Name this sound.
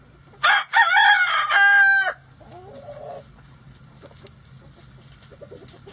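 rooster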